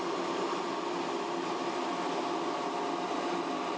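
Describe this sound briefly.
Blown-film plastic extrusion line running: a loud, steady machine whir with several held hum tones.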